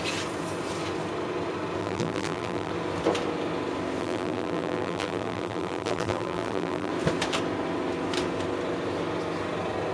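A cat scrambling and rolling about in a plastic tub, its claws and body scraping the sides, with scattered sharp clicks and knocks, the loudest about three seconds in, over a steady background hum.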